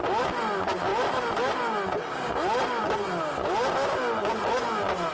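McLaren 720S twin-turbo V8 with free-flow downpipes and a non-valved titanium double X-pipe exhaust, revved in quick repeated throttle blips, each rising and falling in pitch, with a high-pitched exhaust note. Near the end it drops back to idle.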